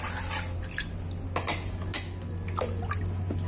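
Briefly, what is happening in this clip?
Water swirling down a sink drain in a whirlpool, with many scattered drips and plops over a low steady hum.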